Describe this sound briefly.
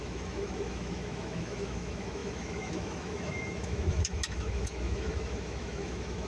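Steady cockpit noise of a Dash 8 Q200's twin turboprop engines and propellers in flight on approach.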